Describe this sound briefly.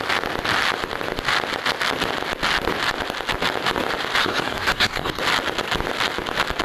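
Fireworks display: a dense, continuous crackle of many small bursts from crackling star shells and ground fountains, going on without a break.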